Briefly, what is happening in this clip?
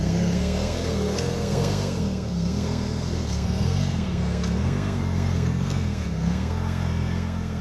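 Side-by-side UTV engine revving up and down over and over as the vehicle crawls up a steep, rocky trail under load.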